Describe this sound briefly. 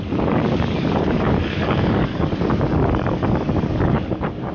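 Wind rushing over the microphone of a phone on a moving motorcycle: a loud, uneven rush of noise with repeated short surges, mixed with the bike's running and road noise.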